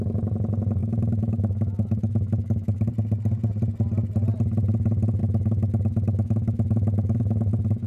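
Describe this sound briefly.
Honda Megapro's air-cooled single-cylinder engine idling through a RICK aftermarket racing exhaust.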